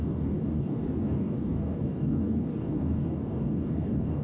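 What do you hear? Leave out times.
Steady cabin roar inside an Embraer ERJ-145XR regional jet descending toward landing: rushing airflow and the drone of its two rear-mounted Rolls-Royce AE 3007 turbofans, with a faint steady whine on top.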